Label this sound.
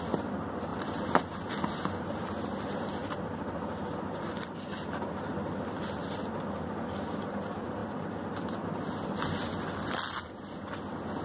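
bat cover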